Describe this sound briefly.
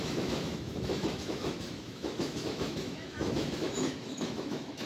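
Freight train of covered wagons passing close by at speed, its wheels clattering over the rail joints.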